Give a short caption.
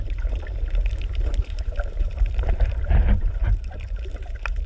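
Water sloshing and trickling over a steady low rumble.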